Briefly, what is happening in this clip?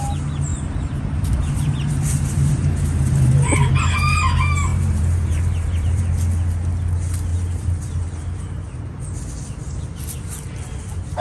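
Roosters crowing several times.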